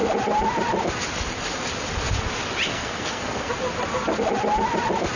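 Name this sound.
chicken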